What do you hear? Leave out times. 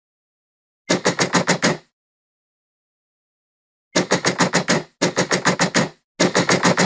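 Rapid knuckle knocking on a door, in bursts of six to eight quick knocks.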